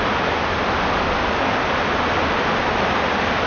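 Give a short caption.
Heavy rain falling: a steady, dense hiss that holds level throughout.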